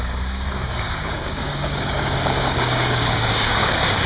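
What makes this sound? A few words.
buggy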